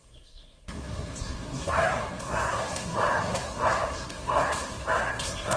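A dog barking over and over at an even pace, about one and a half barks a second, starting about two seconds in. Before that there is about a second of near silence, then faint outdoor background.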